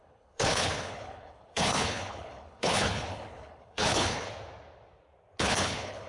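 A 3D-printed CETME-style .308 battle rifle fired five times in single aimed shots, roughly a second apart with a slightly longer pause before the last. Each sharp report dies away over about half a second.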